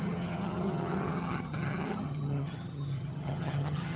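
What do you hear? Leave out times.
Several super stock-car engines running hard on a dirt oval, their pitches rising and falling as the cars accelerate and lift off.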